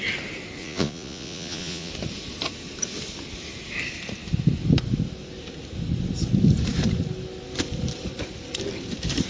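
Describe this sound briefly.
Rustling, scraping and scattered knocks of items being moved and handed down from a pickup truck's bed, with uneven low rumbling handling noise.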